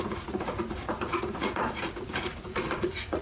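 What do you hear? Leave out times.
Hand reassembly of an oak table: a leg fitted onto its threaded corner bolt and the hardware tightened by hand and with a screwdriver, giving scattered light knocks, clicks and small metal clinks with some rubbing of wood.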